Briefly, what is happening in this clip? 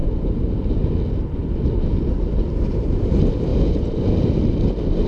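Wind rushing and buffeting the microphone at speed on a downhill road ride, a loud steady roar with a rumble underneath.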